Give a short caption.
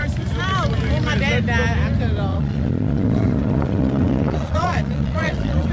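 A motorcycle engine running.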